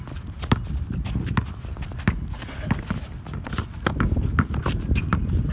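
A basketball bouncing on an outdoor hard court, irregular thuds about one to two a second, mixed with players' footsteps. A low rumbling noise grows louder about three and a half seconds in.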